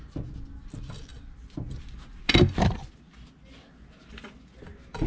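Pry bar levering up on a Toyota Tundra's front wheel to check the lower ball joint for play, giving short repeated knocks about every half second to second. A louder double knock comes near the middle.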